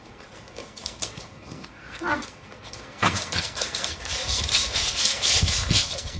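Bichon frise playing tug-of-war with a fabric strap toy: dog sounds with scuffling and rubbing of the toy and paws on a wooden floor. It is quiet at first, with one short sound a little past one and a half seconds in, and turns loud with many sharp clicks about two and a half seconds in.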